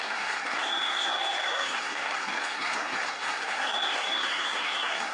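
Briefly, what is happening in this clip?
Audience applauding steadily.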